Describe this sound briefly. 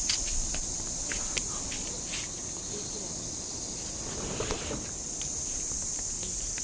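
A steady, high-pitched chorus of insects.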